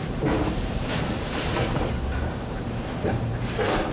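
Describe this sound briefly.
A handful of short, light knocks and rustles from hands at work.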